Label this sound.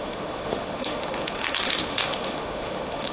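eggshell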